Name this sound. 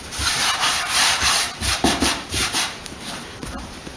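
dough rolling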